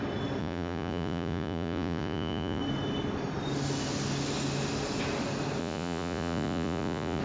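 Passenger coaches rolling slowly along the platform track, with a steady low hum and faint thin wheel squeals. About three and a half seconds in, a high hiss joins and slowly fades.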